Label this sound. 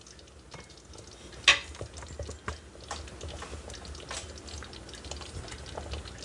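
simmering pot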